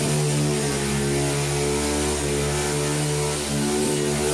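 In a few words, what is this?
ATV engine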